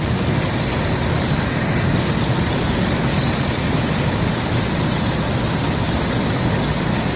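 Steady low rumble of distant road traffic, with a few faint, short high chirps over it.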